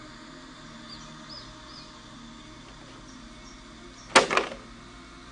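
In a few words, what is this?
trap door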